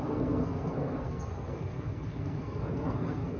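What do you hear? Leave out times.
Steady low outdoor background rumble with no clear racket-on-ball strikes standing out.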